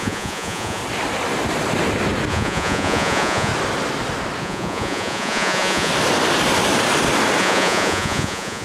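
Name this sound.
ocean waves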